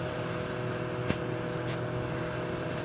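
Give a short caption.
Claas Jaguar 870 self-propelled forage harvester chopping grass from a swath.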